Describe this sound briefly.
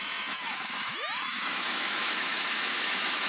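KingTech K142 G4 model jet turbine running.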